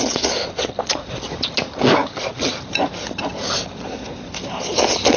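A person eating from a bowl with chopsticks: slurping and chewing, with scattered small clicks.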